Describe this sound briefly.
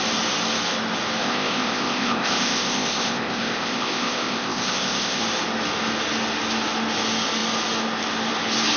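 Wide-format inkjet printer printing.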